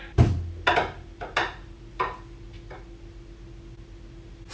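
Handling noise on the vlogging camera as it is moved: a dull thump about half a second in, then a few soft knocks and rubs, over a faint steady hum.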